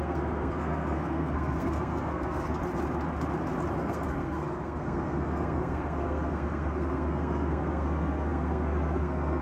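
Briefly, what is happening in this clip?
Steady cabin drone of a Boeing 737-900ER in cruise: a constant low engine hum under an even rush of airflow, heard from inside the passenger cabin.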